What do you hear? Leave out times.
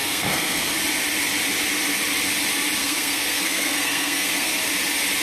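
Band sawmill machinery running steadily, a loud even motor hum and whir with the blade not cutting.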